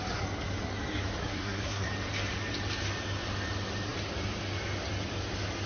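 Steady city street noise with a low, even mechanical hum.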